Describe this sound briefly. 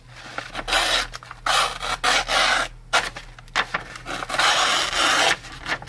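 Sheet of paper rustling and scraping as it is pushed and sliced against the edge of a sharp knife blade, in a series of short strokes with pauses between them, during a sharpness test of the knife's factory edge.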